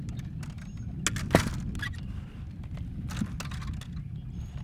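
Fishing gear being handled on a boat deck: a few sharp clicks and knocks, the loudest about one and a half seconds in, over a steady low rumble.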